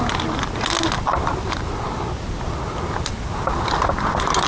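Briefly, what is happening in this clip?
Metal climbing hardware (carabiners and a rope pulley) clinking, with rope rustling, as hands handle a tree climber's harness rigging: scattered light clicks and clinks.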